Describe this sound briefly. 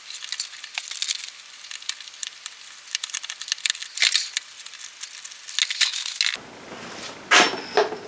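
Small clicks, taps and plastic crinkling from hand work on a plastic oil filter housing cap as its O-rings are swapped with a pick.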